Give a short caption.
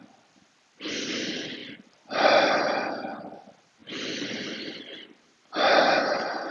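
A man takes slow, deep breaths.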